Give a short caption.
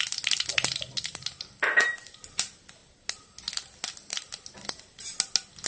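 Mustard seeds spluttering in hot coconut oil in a pan.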